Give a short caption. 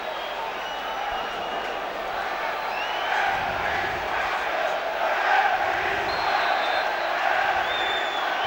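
Football stadium crowd.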